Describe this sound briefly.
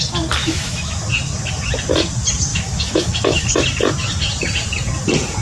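Scattered short, high animal chirps and squeaks over a steady low hum.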